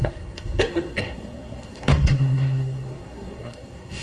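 Knocks and bumps from people moving at the board table, picked up by the table microphones. Three light knocks are followed about halfway by a louder thump and a low hum that lasts about a second.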